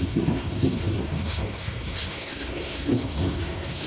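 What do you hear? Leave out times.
Coal train's open hopper cars rolling slowly past.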